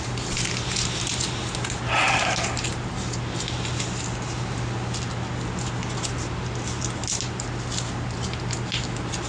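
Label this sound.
keyboard typing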